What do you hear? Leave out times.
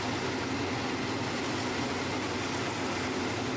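Timesaver wide-belt grinder running, its motors, abrasive belt and conveyor feed making a steady, loud mechanical drone.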